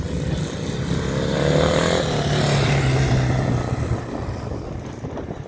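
Classic motorcycle engine accelerating as the bike rides off across the grass. The engine note rises over the first two seconds, is loudest about halfway through, then fades as the bike moves away.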